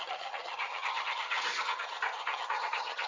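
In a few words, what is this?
toothbrush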